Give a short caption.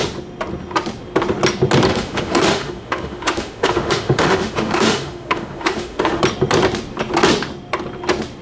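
Flexco XP hydraulic staple applicator cycling repeatedly as staple fasteners are driven and folded into a conveyor belt.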